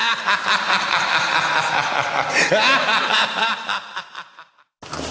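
Laughter: a quick run of laughs, about four or five a second, lasting some four and a half seconds before it stops.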